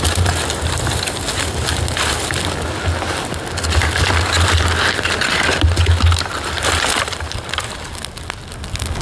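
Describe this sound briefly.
Small wood fire of shavings and dry kindling sticks crackling, with frequent sharp pops. A low rumble comes and goes underneath.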